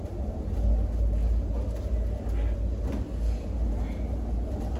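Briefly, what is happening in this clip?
Steady low outdoor rumble, with a few faint clicks.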